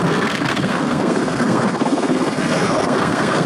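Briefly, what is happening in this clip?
Black Hawk helicopter, a twin-turbine machine, hovering with steady, loud rotor and turbine noise as it lifts a steel chairlift tower section on a long line.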